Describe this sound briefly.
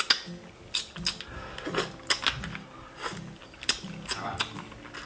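Close-up eating of lobster by hand: irregular sharp clicks and crackles of shell pieces being broken and bitten, with wet mouth smacks as meat is sucked from the legs.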